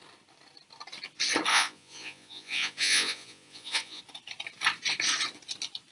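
Scissors cutting through a sheet of paper in a series of short snips with the rustle of the sheet being turned, beginning about a second in.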